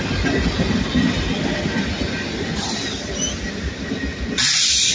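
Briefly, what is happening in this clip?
The rear locomotive and last wagons of a freight train running past and fading away as the train leaves.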